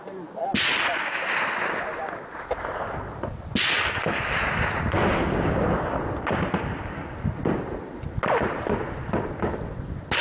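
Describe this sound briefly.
Gunfire in a firefight: scattered shots and short bursts at irregular intervals, with about six louder blasts, each trailing a long echo.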